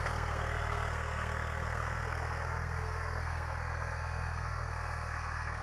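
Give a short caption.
Fiat 480 tractor's three-cylinder diesel engine running steadily under load while pulling a tine cultivator through the soil.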